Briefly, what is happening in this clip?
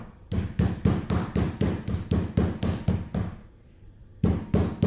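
Meat-tenderizer mallet pounding raw pork cutlets on a wooden cutting board.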